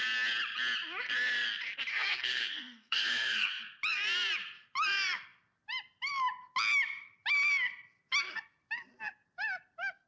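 Young monkey screaming in distress while caught in a snake's coils. Shrill calls run almost back to back at first, then break into shorter separate shrieks that stop shortly before the end.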